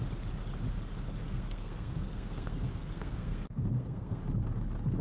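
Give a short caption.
Steady rain falling onto a flooded street and pooled water.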